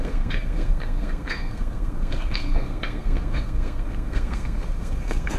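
Close-miked chewing of a mouthful of cheese-and-ranch-topped tater tots, heard as a string of irregular short mouth clicks.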